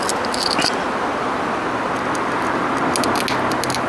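Small objects being handled on a work surface: a few light clicks and taps, with one sharper click about three and a half seconds in, over a steady background hiss.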